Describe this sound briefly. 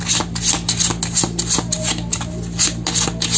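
A deck of oracle cards being shuffled by hand.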